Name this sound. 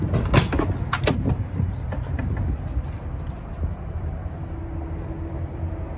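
truck cab door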